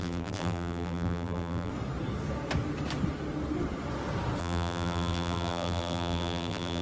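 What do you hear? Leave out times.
Steady machinery hum in a workshop, with scattered metal clicks and knocks as parts of a small manual tablet press are handled.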